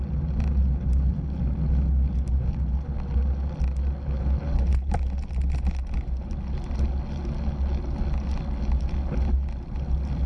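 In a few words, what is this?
bicycle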